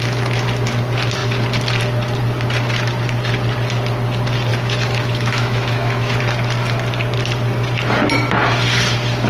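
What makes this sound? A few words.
paper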